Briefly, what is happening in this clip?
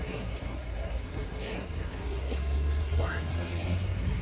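City street traffic.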